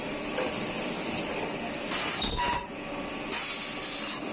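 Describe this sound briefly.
Ultrasonic plastic welding machine running a weld cycle to join sections of a plastic air-conditioner blower wheel.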